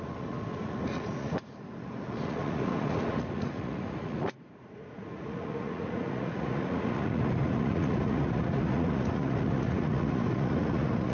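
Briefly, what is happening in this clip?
Cabin noise of an Airbus A330-343 on approach, heard beside its Rolls-Royce Trent 700 engine: a steady rumble of engine and airflow with a faint steady whine.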